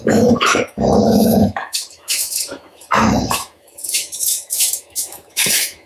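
Golden retrievers growling as they play-wrestle: several short rough growls, the longest and loudest about half a second in, with rustling between them.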